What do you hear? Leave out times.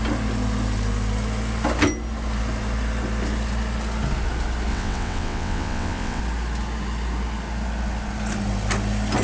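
Diesel engines of two tracked excavators, one a Komatsu PC130, running steadily while digging.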